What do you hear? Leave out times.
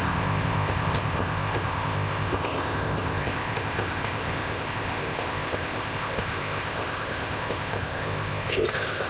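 Exhaust of a 2004 Subaru Impreza WRX's turbocharged flat-four, heard at the tip of its decat straight-through system while driving.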